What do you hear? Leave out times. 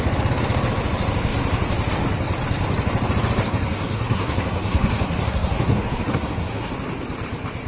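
Royal Enfield Bullet single-cylinder engine running under way at a steady riding pace, its fast, even thump heard from the rider's seat.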